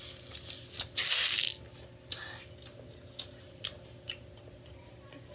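A pin art toy's plastic pins sliding and clattering in one short, loud rush about a second in, followed by scattered small clicks and taps.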